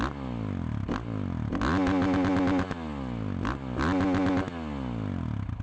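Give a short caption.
Sherco SEF-R 450's single-cylinder four-stroke engine through a full Akrapovič exhaust with the dB killer removed: idling steadily.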